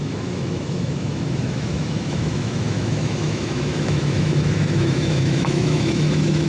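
Engine rumble of road traffic growing steadily louder as a motor vehicle approaches, with a brief high chirp near the end.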